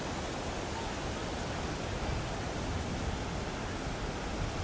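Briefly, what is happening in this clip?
Ocean surf rushing steadily, with no single wave or impact standing out.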